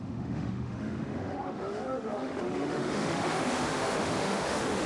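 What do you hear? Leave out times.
A pack of sprint car engines revving on a dirt oval.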